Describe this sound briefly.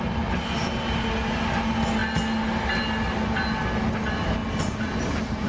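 Norfolk Southern diesel freight locomotives passing close by: a steady, loud engine rumble with a droning tone, and short high squeals and clicks scattered through it.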